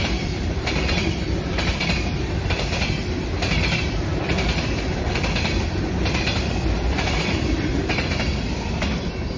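Union Pacific freight train of covered hopper cars rolling past close by: a steady rumble of wheels on rail, with a clickety-clack that comes about once a second as each set of wheels passes.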